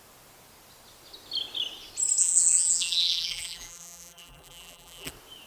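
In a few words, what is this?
bird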